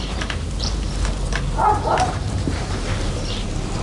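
Handfuls of green berceo grass stems rustling and crackling faintly as they are plaited by hand, over a low steady hum, with a short pitched call about two seconds in.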